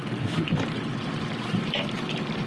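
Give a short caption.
Small outboard motor running steadily at trolling speed, with water sloshing against the boat's hull.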